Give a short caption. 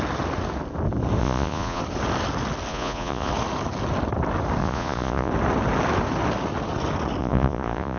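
Wind rushing over the microphone of a skier going fast downhill, with skis on packed snow.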